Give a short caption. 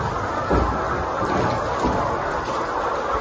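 Steady background chatter of a large flock of caged laying hens.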